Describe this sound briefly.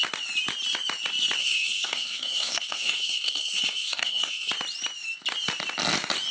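Ground fireworks going off.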